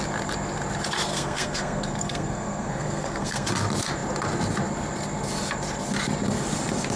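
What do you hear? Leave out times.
A sheet of A4 paper being handled and folded on a tabletop: it rustles and slides, and fingers scrape along the crease in irregular strokes. A faint steady hum sits underneath.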